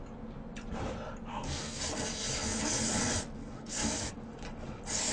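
A man slurping noodles from a bowl: one long slurp of nearly two seconds starting about one and a half seconds in, then two short slurps.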